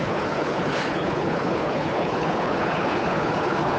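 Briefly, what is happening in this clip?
Airliner jet engines running.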